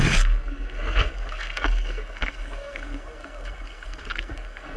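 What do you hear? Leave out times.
Seawater rushing and splashing against a surfboard and the action camera mounted on its nose as the board rides through whitewater, over a constant low rumble.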